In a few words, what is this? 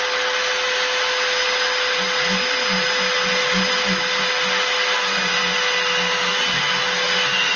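CNC router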